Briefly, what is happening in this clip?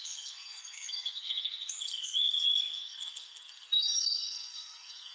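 Several birds singing together: a dense mix of high chirps, fast trills and short whistled notes.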